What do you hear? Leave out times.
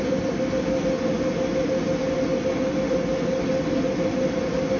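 Fiber laser engraving machine and its fume extraction running while engraving: a steady hum with one constant mid-pitched tone.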